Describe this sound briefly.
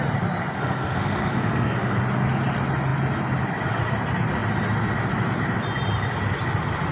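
Diesel-electric locomotive's engine running steadily as it moves slowly past on its own, a deep hum under a dense rumble.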